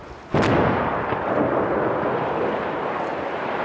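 Demolition explosion at a mountain tunnel entrance: one sudden loud blast about half a second in, followed by a long rumble of collapsing rock and debris that slowly fades.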